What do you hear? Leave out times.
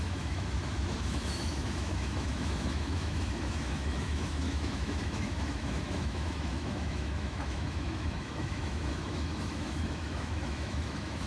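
Freight train's covered hopper cars rolling past at close range: a steady, loud low rumble of steel wheels on rail.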